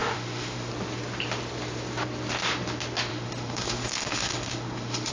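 Metal kitchen tongs clicking and tapping against a wire cooling rack as freshly fried lumpia rolls are lifted and set down on it: one click about halfway through, then a quick run of clicks near the end, over a low steady hum.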